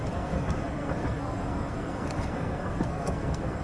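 Cab noise of a 2004 Chevrolet Silverado on the move: a steady low rumble from its 5.3-litre Vortec V8 and the road, with a few faint ticks.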